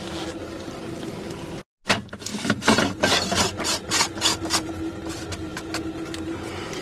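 Plastic pool pump strainer lid being handled and twisted by hand, a run of scraping, rubbing clicks over a steady low hum. The sound drops out briefly about one and a half seconds in, then comes back louder.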